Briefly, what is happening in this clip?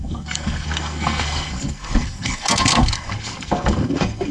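Water splashing and knocking against the boat's side as a hooked pike thrashes at the boat while being landed.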